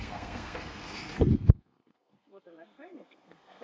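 Polar bear pool water splashing and sloshing under wind noise on the microphone, broken by two loud thumps about one and a half seconds in. Then the sound cuts out almost completely, leaving only faint distant voices.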